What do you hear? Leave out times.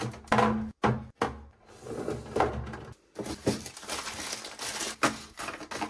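Hard plastic storage bins and toiletry bottles being moved and set down inside a cabinet: irregular clunks and knocks of plastic on plastic, with short scrapes and rustles between them.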